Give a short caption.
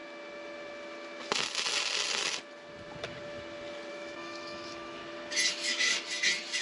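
Electric arc welding on a steel bracket.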